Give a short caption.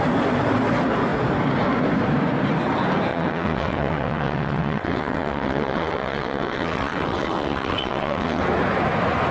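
Engine noise of a single-engine F-16 fighter jet flying an aerobatic display.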